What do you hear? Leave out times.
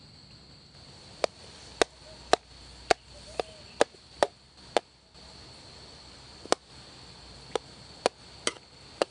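Insects chirring steadily at a high pitch.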